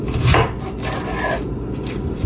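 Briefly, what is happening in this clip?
Knife chopping fresh seasonings on a cutting board: irregular short cuts and taps.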